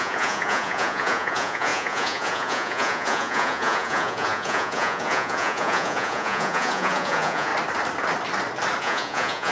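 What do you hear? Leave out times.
A small crowd applauding in a room.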